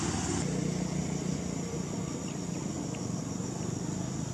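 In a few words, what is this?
road traffic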